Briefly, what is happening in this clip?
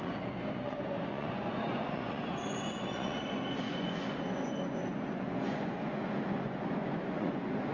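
Toronto subway train approaching through the tunnel and pulling into the station, its rumble growing steadily louder.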